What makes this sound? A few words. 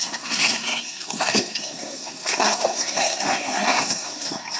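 water splashing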